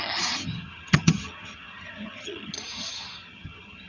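Two sharp clicks in quick succession on the laptop, advancing the slide presentation, over low room tone.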